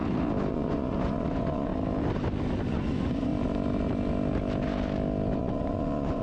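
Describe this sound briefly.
Dirt bike engine running while riding, its note rising and falling with throttle and gear changes.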